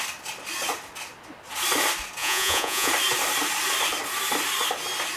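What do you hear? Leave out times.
Small hobby servo motors in a 3D-printed robotic hand's forearm whirring in short, repeated bursts as they drive the fingers.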